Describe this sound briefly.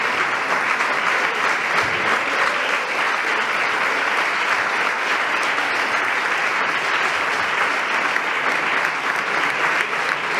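Sustained applause from a large crowd of people clapping, steady and dense.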